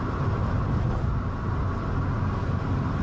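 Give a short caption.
Steady tyre and engine noise of a car driving along a city street.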